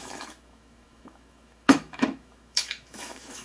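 Slurping jjamppong broth from a ceramic bowl. About two seconds in come a couple of sharp knocks as the bowl is set down on the table, followed by another short slurp.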